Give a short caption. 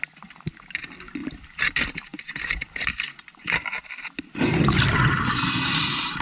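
Scuba diver breathing underwater through a regulator: about five breaths, each a hiss of inhaling and a gurgling rush of exhaled bubbles, with quieter gaps and faint clicks between.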